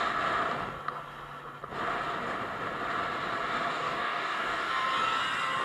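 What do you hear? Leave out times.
Steady rush of wind and engine noise from a motorcycle riding at highway speed.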